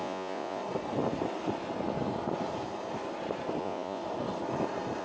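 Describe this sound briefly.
Propane forge running with a steady roar.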